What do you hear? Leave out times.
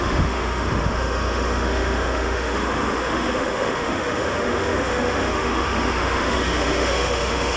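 Heavy truck diesel engine idling steadily, a constant low hum.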